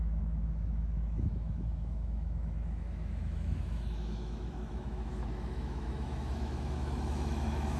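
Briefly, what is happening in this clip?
Heavy truck diesel engine, from a Freightliner Argosy cab-over, running with a steady low drone. A road-noise hiss builds as the truck approaches.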